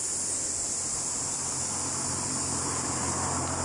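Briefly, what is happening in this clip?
Dense, steady, high-pitched insect chorus ringing from the coastal vegetation.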